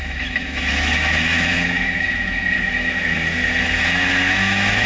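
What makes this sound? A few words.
race car engine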